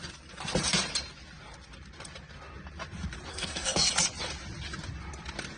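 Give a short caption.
Armoured sword sparring: sword blows and knocks landing on steel plate armour, coming in several flurries of sharp knocks with quieter stretches between.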